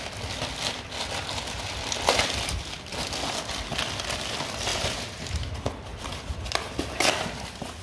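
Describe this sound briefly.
A plastic courier mailer bag and a cardboard box being handled and opened.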